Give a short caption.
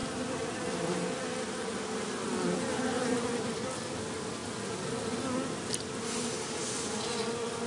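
A mass of honeybees humming steadily on the comb, a low, even buzz that wavers a little in strength. The colony is a queenless, drone-laying nucleus.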